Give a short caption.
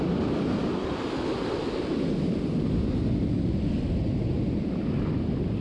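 Surf breaking and washing up a sand beach, its level swelling and ebbing, with wind buffeting the microphone.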